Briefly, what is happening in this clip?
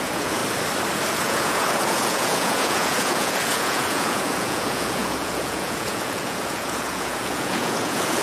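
Ocean surf: waves breaking and washing in.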